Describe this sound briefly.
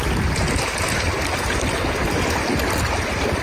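Sea at a big spring high tide: waves washing and churning in a steady rush of water, with low wind rumble on the microphone.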